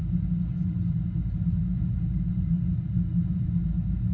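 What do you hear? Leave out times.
Steady low rumble of cabin noise inside a Boeing 747-8i in flight: engine and airflow noise from its GEnx-2B engines and the passing air, with faint steady high tones above it.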